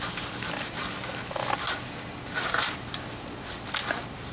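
Oil filter wrench tightening a newly fitted spin-on oil filter, with three short clicks and scrapes about a second apart.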